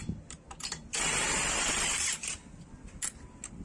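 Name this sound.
impact wrench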